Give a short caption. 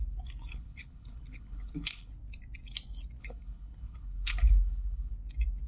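Close-miked chewing and biting: a person tearing meat off a sauced fried chicken drumstick with the teeth and chewing it, a steady run of many short sharp mouth clicks and smacks.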